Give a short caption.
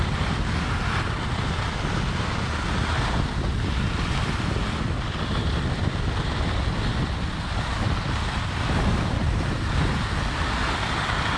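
Wind buffeting the microphone of a downhill skier's camera, a heavy rumble.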